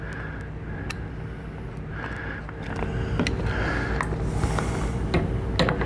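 Screwdriver and hands working on a motorcycle's plastic handlebar switch housing: scattered light clicks and knocks with a few short scrapes, more of them in the second half, over a steady background hum.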